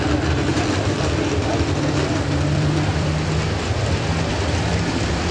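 Diesel super stock pulling tractor engine running hard at high revs, a heavy, steady engine note that steps up slightly in pitch about one and a half seconds in, while the tractor sits hooked to the sled pouring smoke.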